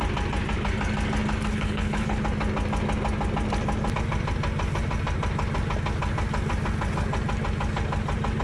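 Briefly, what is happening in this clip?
A fishing boat's engine running steadily, a rapid even chugging over a low hum.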